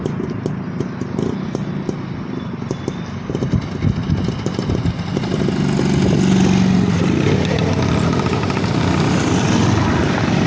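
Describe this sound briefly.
Motorcycle engines running steadily as the bikes ride along the road.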